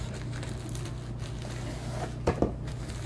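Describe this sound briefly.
Cardboard box being handled and opened, and the plastic bag of detergent sheets inside crinkling and rustling as it is pulled out and opened.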